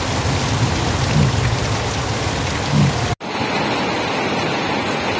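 Heavy rain pouring down steadily onto flooded ground. It breaks for an instant a little past halfway, where the recording cuts, then carries on the same.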